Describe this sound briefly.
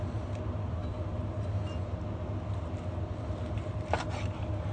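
Metal fork and knife clinking and scraping on a wooden cutting board while cooked chicken is sliced.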